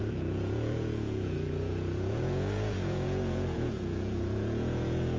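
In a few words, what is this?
ATV engine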